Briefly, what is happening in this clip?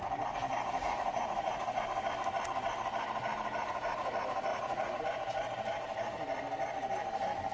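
Athearn HO-scale U.S.R.A. light 2-8-2 Mikado model steam locomotive and its mixed train running past.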